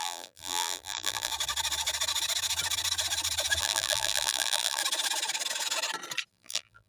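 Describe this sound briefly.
Hacksaw cutting through the steel tang of a knife blade clamped in a vise.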